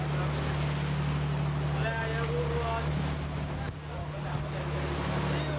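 Boat engine running with a steady low drone, over the wash of wind and water. A voice is heard briefly about two seconds in.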